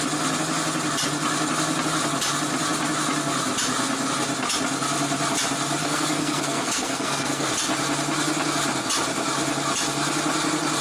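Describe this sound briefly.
A 1913 IHC Famous 1 hp hit-and-miss engine running and belt-driving an 1880s Eagle ten-saw cotton gin. It makes a steady mechanical clatter.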